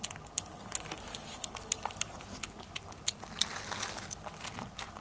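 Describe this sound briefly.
A kitten eating soft wet cat food from a foam tray: irregular small wet clicks of chewing and lapping.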